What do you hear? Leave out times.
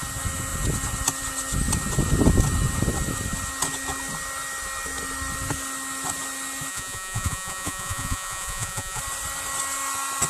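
Black+Decker electric heat gun running on medium heat: a steady motor whine over a rush of blown air, with scattered clicks and scrapes of a scraper lifting old stickers off the hull.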